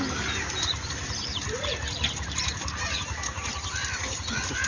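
Birds chirping and fowl clucking, with short arched calls a couple of times about four seconds in, over a low rumble.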